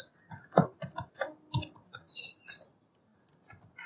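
Computer keyboard keys clicking in quick, irregular runs as code is typed, with a short pause about three seconds in.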